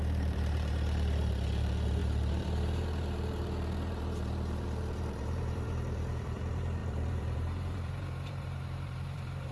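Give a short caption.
Heavy diesel engine of earthmoving machinery running steadily.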